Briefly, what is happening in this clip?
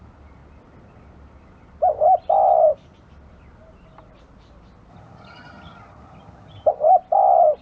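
Spotted dove cooing.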